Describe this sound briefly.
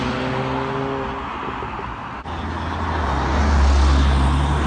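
Several cars accelerating hard away past the listener one after another, engines revving up through the gears: the engine note climbs, drops back at each gear change and climbs again.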